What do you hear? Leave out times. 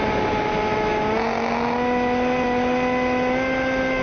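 Electric motor and pusher propeller of a Multiplex EasyStar RC plane whining steadily, heard from on board with air rushing past.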